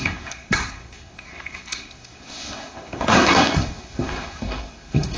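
Footsteps and scattered knocks, with a loud crunching scrape about three seconds in.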